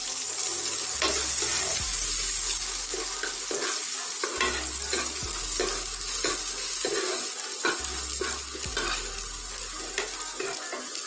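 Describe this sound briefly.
Sliced onions and asafoetida sizzling in hot mustard oil in a non-stick wok, with a steel spoon stirring and repeatedly clicking and scraping against the pan.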